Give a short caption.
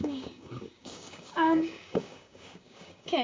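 A cardboard shoebox handled close to the microphone.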